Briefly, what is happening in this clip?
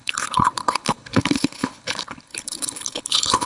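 A dog eating noisily: irregular wet chewing and crunching.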